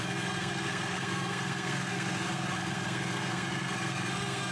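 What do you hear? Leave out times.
DMC2 CNC mill spindle driving a 4 mm end mill through 6061-T6 aluminium under flowing coolant: a loud, steady machining whine of several held pitches that does not change.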